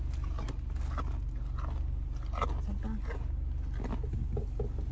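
An elk at an open car window biting and chewing a carrot, with scattered crunches and clicks. The steady low hum of the car's idling engine runs underneath.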